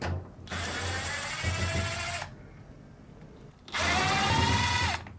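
Electric drill-driver running in two bursts, about two seconds and then a second and a half, backing out the two Phillips screws that hold the dryer's top. The motor whine rises slightly during each run and drops in pitch as the second one stops.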